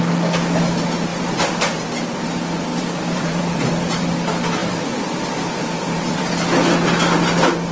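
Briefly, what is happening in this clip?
Commercial conveyor dishwasher and the heated air curtain mounted over its exit running with a steady machine noise and hum, with occasional sharp clatters of plates and racks.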